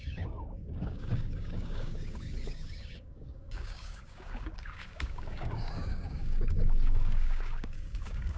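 A hooked bass being fought and reeled in to a bass boat: reel winding and rod and line working, with many small clicks and a louder rush of noise about six and a half seconds in.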